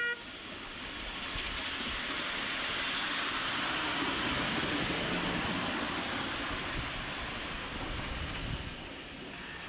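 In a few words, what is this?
train horn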